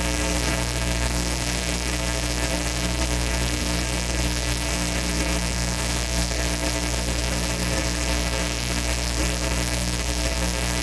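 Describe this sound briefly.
A steady electrical hum with a faint hiss, unchanging, with no other sounds.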